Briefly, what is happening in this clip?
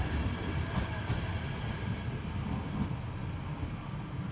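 A train running along the track: a steady low rumble of wheels on rails, with a faint steady whine above it.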